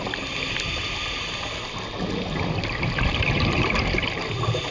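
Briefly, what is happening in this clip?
Scuba diver breathing through a regulator underwater: a short hiss on each inhale.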